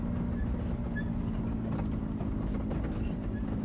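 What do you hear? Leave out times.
Can-Am Maverick X3 side-by-side's turbocharged three-cylinder engine running steadily at low trail speed.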